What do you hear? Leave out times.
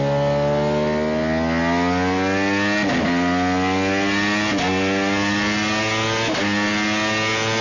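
Ducati Panigale V4's V4 engine through an Arrow exhaust, under load on a rolling-road dyno.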